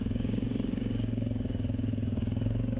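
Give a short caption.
Quad bike (ATV) engine running at steady low revs while under way, with a fast, even pulsing of its firing.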